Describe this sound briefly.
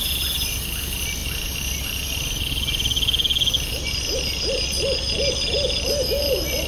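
Night insects chirping in a steady repeating pattern over hiss from the trail camera's microphone.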